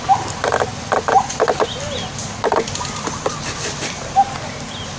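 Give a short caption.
Dry crackling and rustling in short bursts as a young macaque picks at a tuft of dry fibres.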